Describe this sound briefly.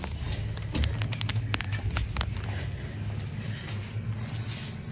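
Handling noise from a carried phone: its microphone rubs and crinkles against a printed bag, with many scattered clicks over a steady low hum.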